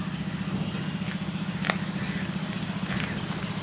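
A steady low hum with a fast flutter, and a single faint click about two seconds in.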